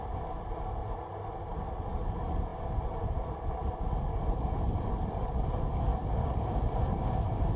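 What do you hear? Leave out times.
Wind buffeting the microphone of a bike-mounted camera, with road bike tyres humming on asphalt at racing speed.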